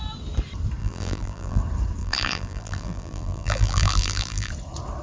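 Water pouring and splashing, with a short loud splash about two seconds in and a longer spill of water around four seconds.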